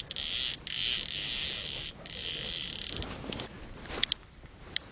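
Rustling and handling noise from a camera being carried while walking, a steady hiss broken by short gaps, with a few sharp knocks near the end.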